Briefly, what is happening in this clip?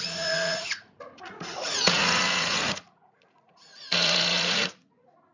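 Cordless drill/driver running in five short bursts. The first three are steady runs drilling pilot holes in a wooden rail. The last two are uneven runs driving wood screws into those holes.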